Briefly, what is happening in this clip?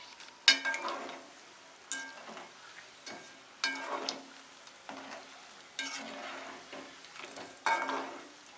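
Bondas deep-frying in hot oil with a steady sizzle.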